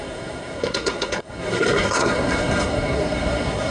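Metal serving cloche clinking against a plate: a quick run of small clinks about a second in, then a couple of louder clinks and knocks around two seconds.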